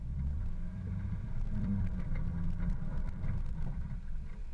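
Off-road 4x4's engine running under load on a rough dirt track, its pitch rising and falling. Clicks and knocks are heard over it in the middle of the stretch.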